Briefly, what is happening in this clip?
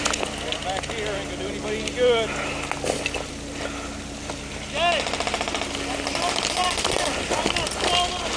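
Distant airsoft guns firing.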